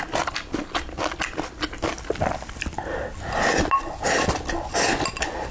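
Close-miked eating: chewing and mouth sounds, with chopsticks clicking repeatedly against a ceramic rice bowl. Louder bursts come about three and a half seconds in and again near five, as food is shovelled from the bowl into the mouth.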